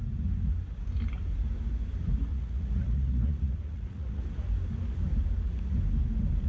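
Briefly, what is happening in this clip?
Heavy low rumble of an off-road vehicle crawling over a rocky trail, with buffeting on the microphone.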